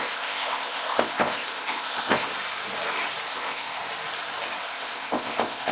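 Spice paste of masala, chutney and sugar sizzling in oil in a non-stick pan while a wooden spatula stirs it. Several short scraping strokes of the spatula against the pan stand out over the steady sizzle.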